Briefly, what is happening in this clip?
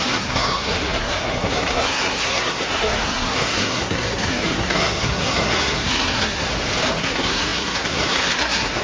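Covered grain hopper cars of a freight train rolling past close by: a steady rumble of steel wheels on the rails with continual clickety-clack.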